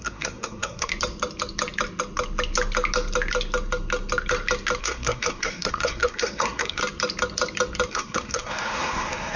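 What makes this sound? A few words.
whisk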